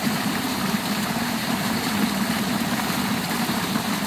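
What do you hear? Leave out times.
Water pouring steadily from three wall-mounted water descent (sheer-descent) spouts and splashing below, a continuous rush of water with a low hum underneath.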